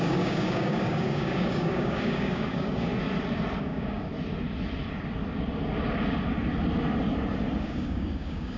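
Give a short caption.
The Boeing 737-700's CFM56-7B turbofans at climb power as the jet climbs away.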